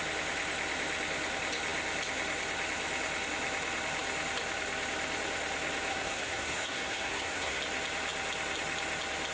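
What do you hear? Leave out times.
Band sawmill machinery running steadily, a continuous loud mechanical drone with a steady high-pitched tone over it.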